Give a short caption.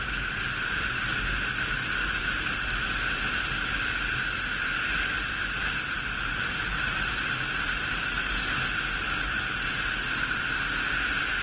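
Motorcycle cruising at a constant speed: a loud, unbroken rush of wind on the microphone over engine and road noise, with no changes in revs.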